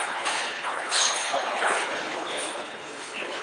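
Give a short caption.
Table tennis ball clicking off bats and the table in rallies of quick hits, with short pauses between points.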